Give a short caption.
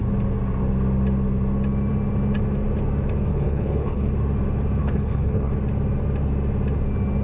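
Diesel engine of a snow-clearing vehicle running steadily under load.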